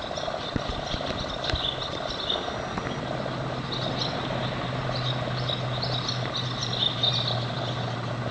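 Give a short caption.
Outdoor background.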